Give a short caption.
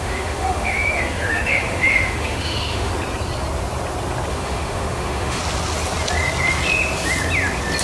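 Wild birds singing in short, chirpy phrases on and off throughout, over a steady low rumble.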